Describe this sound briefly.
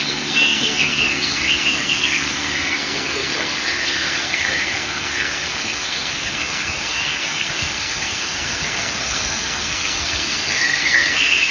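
Birds chirping on and off over steady outdoor background noise.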